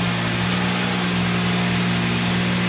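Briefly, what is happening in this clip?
Engine of a Dingo mini tractor running at a steady speed while its rotavator turns over the poultry-house litter of rice hulls and chicken manure. It is a steady low hum with a few overtones, growing a little fainter as the tractor moves off.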